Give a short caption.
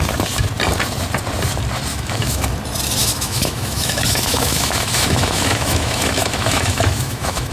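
Dyed, glitter-coated reformed gym chalk blocks crushed and crumbled by hand: irregular soft crunching and crackling.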